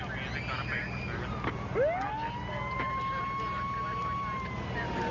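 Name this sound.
siren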